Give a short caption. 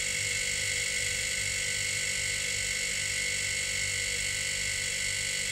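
Old refrigerator running: a steady low hum with a high, even buzzing tone over it.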